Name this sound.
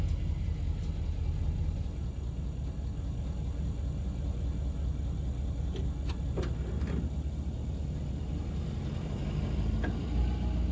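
diesel truck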